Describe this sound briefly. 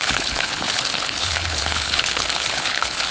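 Fish frying in hot oil in a pan, a steady sizzle with constant small crackling pops as the underside browns.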